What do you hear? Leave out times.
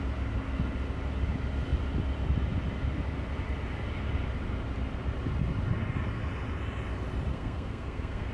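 Steady low rumble of the harbour tug's diesel engines, with wind buffeting the microphone.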